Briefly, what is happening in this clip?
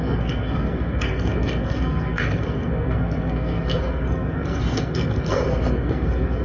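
Close-miked chewing of broccoli and shrimp.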